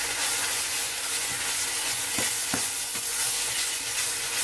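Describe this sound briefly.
Onion-tomato masala sizzling steadily in a stainless steel frying pan.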